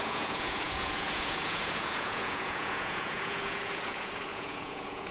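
Articulated city bus pulling away along a snowy road, its engine and tyre noise fading steadily as it drives off.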